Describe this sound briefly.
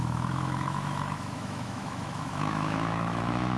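Diesel dump truck engine running under load.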